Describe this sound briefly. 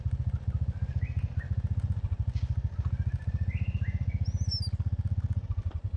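Small step-through motorbike engine putt-putting at low speed, its beat picking up and easing off a few times.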